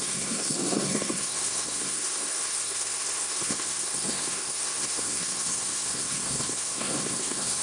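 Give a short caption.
Steady hiss of steam escaping from a standing E2-class steam locomotive built in 1907. Uneven wind rumble on the microphone sits beneath it, with a few faint metallic clicks.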